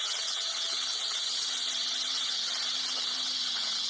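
Large fuel fire with firefighting hose jets: a loud, steady rushing hiss, with a faint low hum underneath.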